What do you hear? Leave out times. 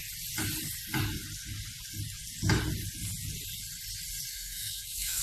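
Tomato slices sizzling in a metal grill tray on a gas stove: a steady soft hiss.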